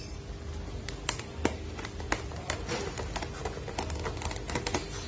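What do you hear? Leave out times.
A razor blade cutting and scraping along brown packing tape on a cardboard parcel, with scattered small clicks, scratches and short crinkles of the tape.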